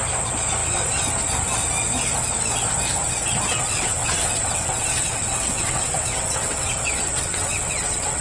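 Steady outdoor ambience of insects keeping up a constant high-pitched drone, with a few faint bird chirps scattered through.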